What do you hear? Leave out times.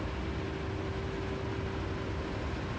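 EF81 electric locomotive hauling the E26 series Cassiopeia train running on the line: a steady running noise with one held tone, growing gradually louder.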